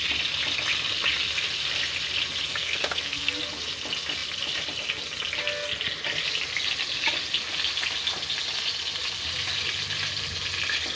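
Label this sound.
frying food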